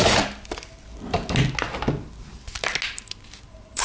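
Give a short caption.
A frozen cake's packaging being opened by hand.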